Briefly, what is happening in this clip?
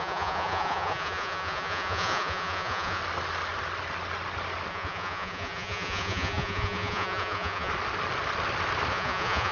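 A motor vehicle running, with a steady rush of road and wind noise.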